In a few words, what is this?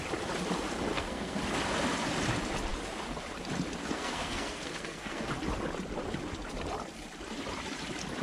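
waves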